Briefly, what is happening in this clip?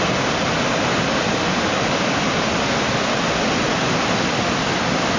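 Steady rush of a fast mountain river running white over rapids.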